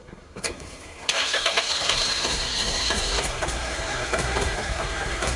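Car engine started about a second in, then running loudly with a dense, rapid clatter: the awful noise its owner complains of.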